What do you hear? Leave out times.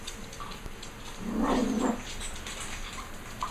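Japanese Chin dogs vocalising.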